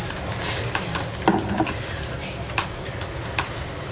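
Indistinct background voices of people talking off-microphone in a small room, over a steady low hum, with a few small clicks and knocks scattered through.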